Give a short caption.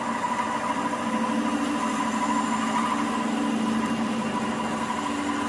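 Capstan lathe running with its spindle turning, a steady machine hum with several held tones.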